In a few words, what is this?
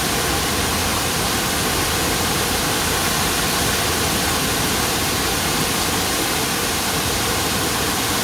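waterfall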